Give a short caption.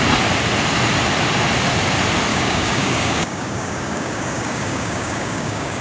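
Heavy surf breaking over boulders on a rocky shore: a steady rush of churning white water, with no distinct individual crashes.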